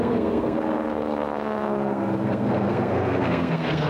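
Single-engine radial-engine propeller warbird flying past low. The engine and propeller drone falls steadily in pitch as the plane goes by.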